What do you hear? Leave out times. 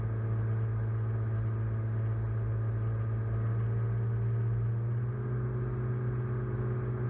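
Electric motors and propellers of a small camera aircraft humming steadily, heard from its onboard camera.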